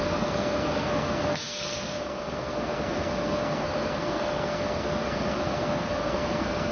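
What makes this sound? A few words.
blower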